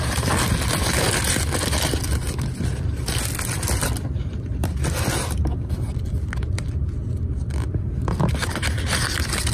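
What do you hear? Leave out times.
Tissue paper and a crinkly foil-like wrapper being unwrapped and torn by hand.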